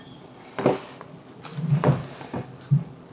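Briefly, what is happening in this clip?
Scattered light knocks and clicks of tableware being handled and set down on a glass tabletop: a ceramic mug and a utensil, about eight short sharp sounds at irregular intervals.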